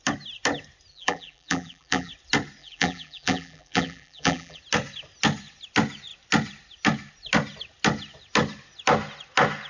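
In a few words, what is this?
hammer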